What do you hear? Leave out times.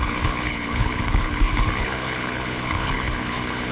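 2001 Yamaha YZ426F's four-stroke single-cylinder engine running under way, its pitch rising and falling again and again as the throttle is rolled on and off. Wind buffets the microphone in low gusts throughout.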